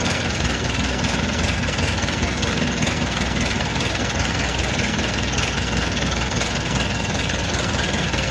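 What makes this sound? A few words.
diesel engine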